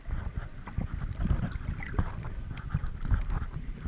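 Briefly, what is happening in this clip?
Water moving around a camera held underwater, heard muffled through the water: a low, uneven rumble with scattered sharp clicks.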